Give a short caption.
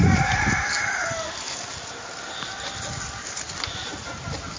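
Chickens calling.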